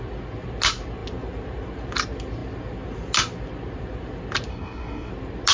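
A round metal plate snapping against the magnetic mount of a DJI Osmo Mobile SE gimbal, over and over: five sharp clicks about a second apart, the first, third and fifth much louder than the two between.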